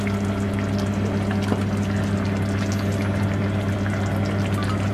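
Tomato sauce simmering in a cast-iron skillet, with faint, scattered bubbling and popping over a steady low hum.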